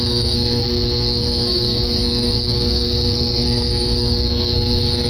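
Steady electrical hum from the ballast of a 250-watt high-pressure sodium streetlight running a 70-watt bulb: several even tones held together, with a faint steady hiss above them.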